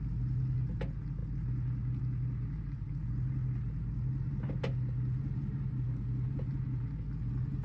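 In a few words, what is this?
pickup truck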